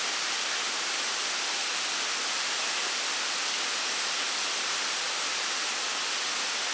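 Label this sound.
rushing noise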